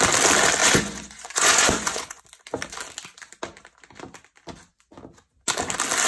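A plastic bag of crunchy Bake Rolls bread snacks being crushed under a high-heeled shoe. Loud crinkling and crunching for about two seconds, with two sharp knocks about a second apart. Then quieter scattered crackles, and another loud crunch near the end.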